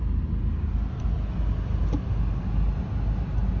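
Steady low rumble of the Peugeot 308's 1.6 diesel engine idling, heard inside the cabin, with two faint clicks about a second and two seconds in.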